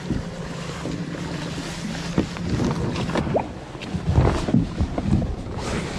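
Knocks and splashing of water around a kayak and paddle, with wind buffeting the microphone. A steady low hum stops about two and a half seconds in, after which the knocks and splashes come thicker.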